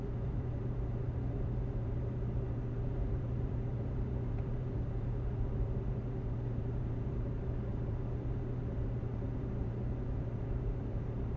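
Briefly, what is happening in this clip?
Steady low hum with an even hiss over it, unchanging: background machine or room noise picked up by the microphone.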